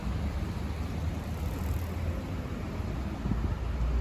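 Steady road traffic on a wet multi-lane city street: a continuous low rumble of passing cars and vans, with tyre noise from the wet road.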